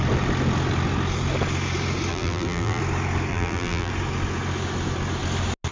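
Swaraj 735 FE tractor's diesel engine running steadily under way, a constant low drone. The sound cuts out for an instant just before the end.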